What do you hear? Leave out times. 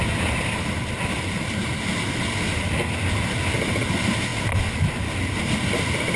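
Wharram Tiki 38 catamaran under sail at around eight knots.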